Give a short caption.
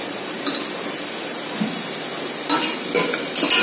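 Hot oil sizzling in an aluminium pressure cooker as deep-fried onion slices (birista), fried to dark golden brown, are scooped out with a wire skimmer.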